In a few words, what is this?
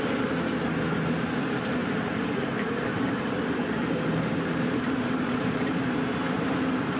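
combine harvester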